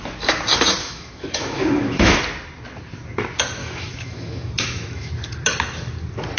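Kitchenware clinking and knocking: a string of short, sharp clinks of utensils and dishes, with one louder knock about two seconds in.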